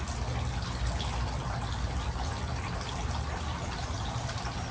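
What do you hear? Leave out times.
Steady thunderstorm rain, with many small drips and water running off, over a steady low rumble.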